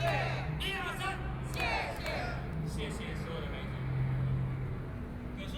Taipei, Taiwan - Protest
Protest, Sony PCM D50 + Soundman OKM II
中正區 (Zhongzheng), 台北市 (Taipei City), 中華民國, 29 September 2013